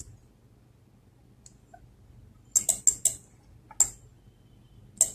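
Computer mouse clicking: a quick cluster of three sharp clicks about two and a half seconds in, then single clicks about a second and two seconds later.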